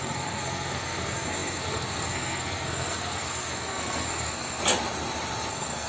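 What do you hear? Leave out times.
Heavy diesel engines of a Hitachi hydraulic excavator and a loaded Hino Dutro dump truck running steadily, swelling and easing in places while the excavator works to free the truck bogged in soft soil. A few short knocks.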